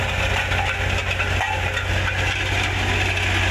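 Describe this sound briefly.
Diesel engine of a CASE tandem road roller running steadily at a low, even pitch.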